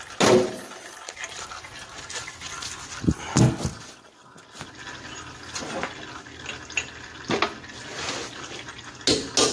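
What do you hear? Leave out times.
Hammer striking a chisel set against the metal lock tab on a rear axle hub nut, bending the tab out.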